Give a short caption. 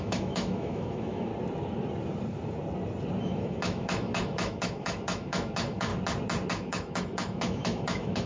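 Hand hammer striking a hot 80CrV2 steel blade on a 66 lb cast steel anvil while drawing out the blade. A few spaced blows come first.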